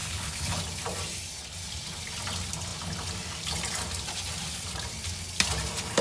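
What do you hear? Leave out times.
Kitchen tap running into a sink while a metal strainer is rinsed and scrubbed under the stream.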